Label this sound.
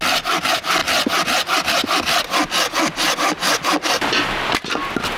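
hand saw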